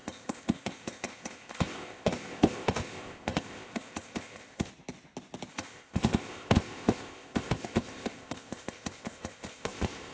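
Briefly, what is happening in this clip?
A La Bruja 200-shot salute firework cake firing in rapid succession.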